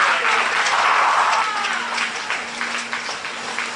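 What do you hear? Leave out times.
Air-to-ground radio channel open during a stratospheric freefall.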